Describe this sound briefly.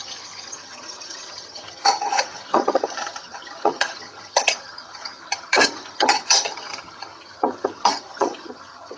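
A steel spoon knocking and scraping against a pressure cooker and a kadhai as cooked rice is scooped into the pan.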